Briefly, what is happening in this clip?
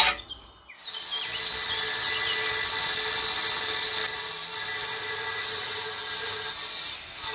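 Metal clicking and a loud rattle from work on rusted bolts.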